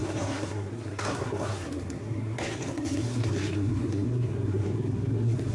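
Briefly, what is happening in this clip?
A steel bowl and utensil clinking and scraping against the rim and sides of a large metal cooking pot, in scattered knocks, as ground coconut-cashew paste is added to the simmering kurma and stirred in. A steady low hum runs underneath.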